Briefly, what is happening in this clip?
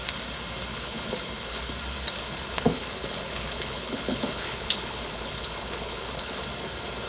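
Diced onions sizzling softly in olive oil.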